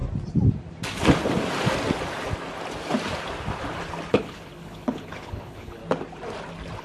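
A person jumps into a swimming pool with a sudden loud splash about half a second in, then swims, the water splashing and sloshing with each stroke and kick.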